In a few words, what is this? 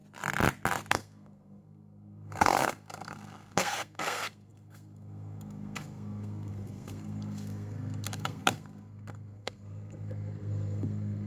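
vinyl wrap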